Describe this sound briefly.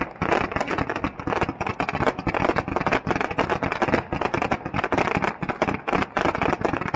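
Fireworks.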